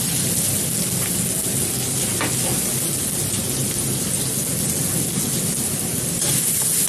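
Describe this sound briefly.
Chopped onions sizzling in hot oil in a steel kadhai.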